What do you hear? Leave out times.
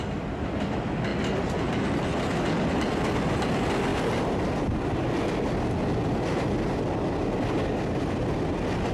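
R188 subway train running on the track.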